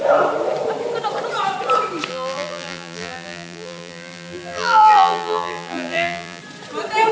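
Several people's voices, children's among them, chattering and calling out, with one loud falling exclamation about four and a half seconds in.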